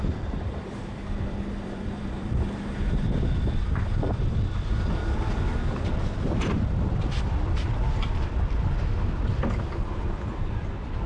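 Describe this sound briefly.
Wind buffeting the microphone.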